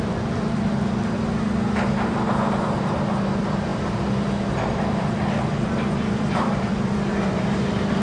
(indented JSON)
{
  "date": "2011-09-06 08:55:00",
  "description": "From Trapani to Favignana Island on the Simone Martini boat.",
  "latitude": "38.01",
  "longitude": "12.51",
  "altitude": "6",
  "timezone": "Europe/Rome"
}